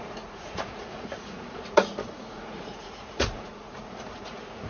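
A few sharp knocks and clicks, like small hard objects being handled, over a faint steady hiss; the two loudest knocks fall a little past one and a half seconds in and near three and a half seconds in.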